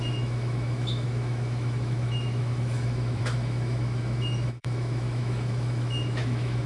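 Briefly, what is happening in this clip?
Steady low hum of a bedside oxygen concentrator.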